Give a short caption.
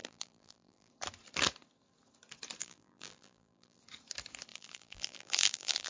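Cellophane wrappers of Mosaic NBA cello packs being torn open and crinkled by hand.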